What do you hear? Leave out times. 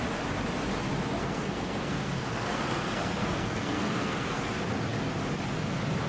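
Steady street traffic noise, mostly scooters and cars, with a faint low engine hum running through it.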